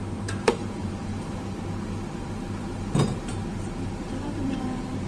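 A metal ladle clinking against a stainless-steel pot of boiling seaweed soup: two light clinks under half a second in and a louder knock about two and a half seconds in, over a steady low hum.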